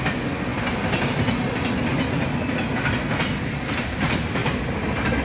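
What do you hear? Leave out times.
Freight train of tank cars and boxcars rolling past at steady speed, its wheels on the rails making a continuous, loud noise.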